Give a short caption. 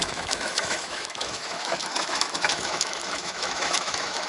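Footsteps crunching on packed snow, a steady run of crisp crunches while walking.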